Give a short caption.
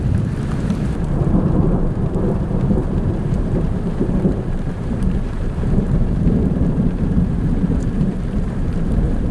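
Heavy thunderstorm downpour: rain mixed with small hail pouring down.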